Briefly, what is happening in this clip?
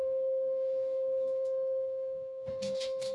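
A steady 528 Hz pure tone, the solfeggio frequency played for energy healing, with a fainter tone about an octave higher.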